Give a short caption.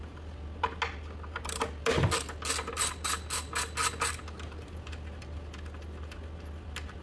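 Hand ratchet clicking in quick runs as it turns a fastener on the engine, with a few louder knocks of metal.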